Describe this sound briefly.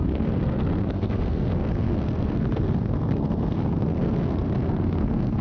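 Wind rushing over a helmet-mounted microphone on a moving motorcycle, with the bike's engine and road noise running steadily underneath.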